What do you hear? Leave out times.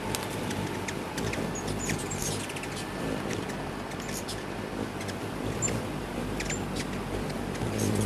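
Ruby-throated hummingbirds around busy feeders giving short, high, squeaky chips and twittering chatter, scattered throughout, with one louder burst of chatter late on.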